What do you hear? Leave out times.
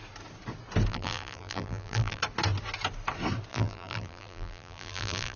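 Plastic dashboard trim panel being worked loose and pulled off by hand: irregular clicks, knocks and rattles of trim clips and panels.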